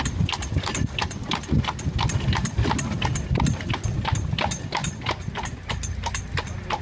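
Carriage horse's hooves clip-clopping on stone paving, an even beat of about three to four hoofbeats a second over a low rumble, with one heavier knock about halfway through.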